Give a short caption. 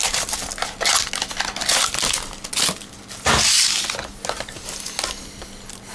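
Foil trading-card pack wrappers being crinkled and torn open by hand.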